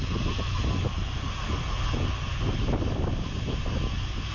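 Fishing boat's engine running steadily under way, a continuous low hum with a rushing noise over it.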